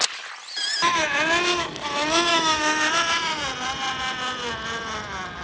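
RC rock crawler's brushless motor (Hobbywing Quickrun Fusion Pro 2300KV) whining, its pitch wavering up and down with the throttle as the truck crawls. A couple of sharp clicks come first, and the whine starts about a second in.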